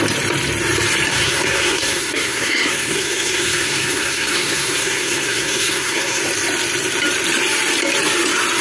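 Mutton pieces sizzling in hot oil and spices in a pressure cooker pot while a steel ladle stirs them, with a few clicks and scrapes of the ladle against the pot. This is the browning (bhuna) stage, with the meat being fried well in the oil and masala.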